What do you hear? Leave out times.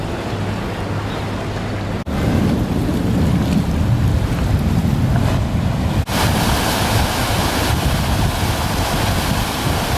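Wind buffeting the microphone on a moving boat.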